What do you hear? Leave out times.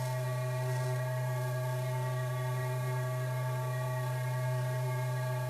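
Steady low electrical hum with a stack of higher overtones, the background hum of an old film soundtrack, with a couple of faint clicks.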